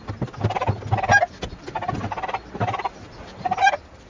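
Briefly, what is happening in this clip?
Chickens clucking, many short calls repeated through the whole stretch.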